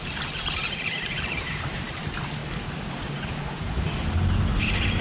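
Spinning reel being cranked to bring in a hooked fish, a faint whir, with wind buffeting the microphone and growing stronger about four seconds in.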